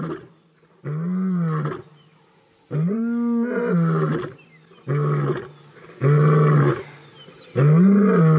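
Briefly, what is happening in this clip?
Adult male lion roaring: about six long, deep moaning roars that fall in pitch.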